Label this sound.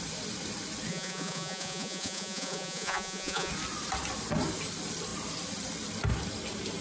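egg cracking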